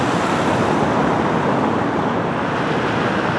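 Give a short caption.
Steady street traffic noise: cars passing on a city street.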